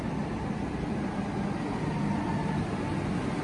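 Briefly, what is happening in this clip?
Renfe Cercanías electric commuter train pulling into an underground station, its rumble growing steadily louder as it comes alongside the platform.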